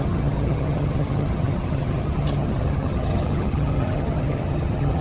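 Steady city street traffic: a continuous low rumble of passing vehicles.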